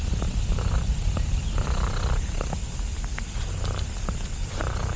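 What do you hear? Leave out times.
Domestic cat purring steadily.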